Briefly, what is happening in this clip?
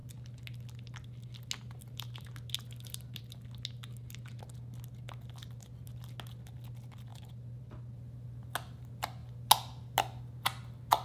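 Thick white slime being stirred with a silicone spatula and kneaded by hand in a glass bowl.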